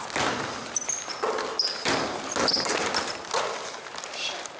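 A basketball bouncing several times, unevenly spaced, on a hardwood gym floor, with a few short sneaker squeaks.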